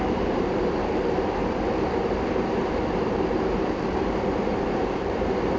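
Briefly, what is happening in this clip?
Steady room hum from an air conditioner, an even hiss over a low drone, unchanging throughout.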